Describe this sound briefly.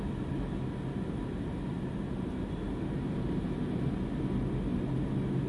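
Steady rumble of a car being driven, heard from inside the cabin: engine hum and tyre noise at low speed.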